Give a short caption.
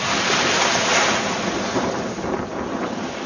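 Small waves washing onto a sandy shore, swelling and ebbing, with wind buffeting the microphone.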